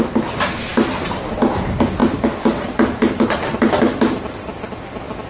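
Pen-style stylus tapping and scratching on an interactive whiteboard as letters are written: an irregular run of short clicks and scrapes, several a second.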